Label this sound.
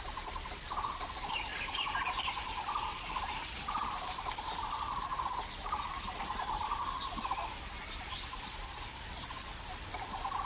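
barbet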